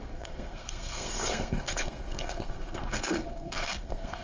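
Close-miked mouth sounds of people eating shrimp scampi pasta: wet chewing and clicks, with a few short, louder slurps of noodles about a second and a half, two, and three and a half seconds in.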